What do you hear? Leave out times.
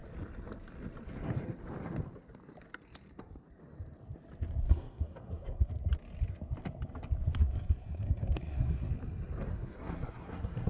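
Mountain bike riding down a rough rocky trail.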